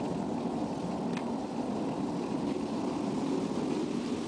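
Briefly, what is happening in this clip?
A steady, loud low rumbling drone with no clear pitch, of the kind reported in 2011 as unexplained 'strange sky sounds'.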